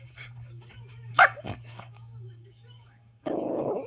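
Pet dog giving a single sharp, grumpy warning bark about one and a half seconds in, then a longer, rough, growly burst near the end.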